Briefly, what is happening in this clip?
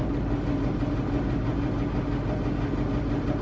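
Massey Ferguson 1805's Caterpillar 3208 V8 diesel idling steadily, heard from the cab.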